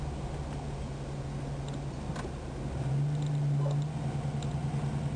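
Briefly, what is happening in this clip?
Car engine hum and road noise heard from inside the cabin while driving slowly.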